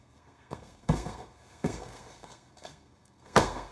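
Cardboard box being struck with a handheld object to break it apart: about five dull smacking blows at uneven intervals, the loudest near the end.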